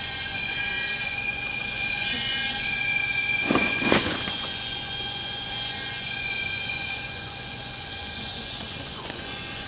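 A steady high-pitched drone and hiss with a few faint steady tones under it, broken by two short knocks about three and a half seconds in and a single click near the end.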